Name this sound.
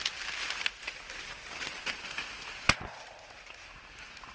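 dog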